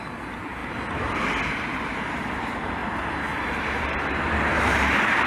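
Road traffic: a vehicle passing on the road beside the footpath, its tyre and engine noise swelling and loudest about four and a half seconds in.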